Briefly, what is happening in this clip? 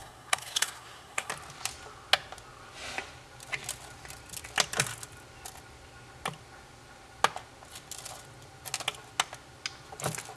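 Irregular sharp clicks and taps, some in quick pairs, as Japanese common toads (azuma hikigaeru) snap up food worms from a plastic feeding tray.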